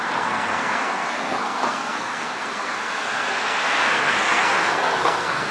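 Outdoor street ambience: a steady hiss of wind and passing road traffic, swelling about three and a half seconds in.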